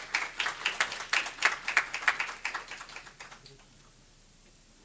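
A small audience applauding, with scattered, uneven hand claps that die away about three and a half seconds in.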